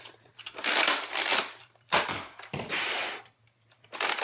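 NERF Rival Atlas foam-ball blaster being worked and fired: plastic clattering of the priming action, with a sharp clack of a shot about two seconds in and more clatter near the end.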